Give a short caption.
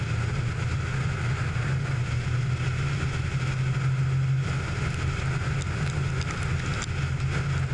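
Steady road and engine noise of a moving car heard inside the cabin: a constant low drone with an even hiss over it.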